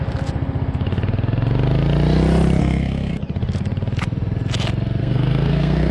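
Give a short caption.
Royal Enfield Hunter 350's single-cylinder engine accelerating.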